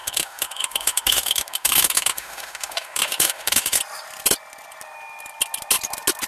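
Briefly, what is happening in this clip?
Irregular sharp metallic clicks and clinks of hand tools working on the underside of an engine block, coming in clusters with short pauses between them.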